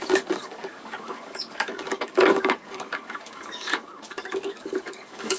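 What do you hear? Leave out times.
Workshop handling during a cutting-board glue-up: glue scraped along hardwood strips, the strips knocked together, and steel bar clamps clattering as they are set and wound tight. The result is irregular clicks, knocks and scraping.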